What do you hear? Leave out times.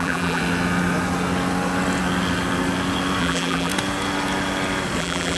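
Engine of a radio-controlled scale Boeing F4B-2 biplane running steadily in flight.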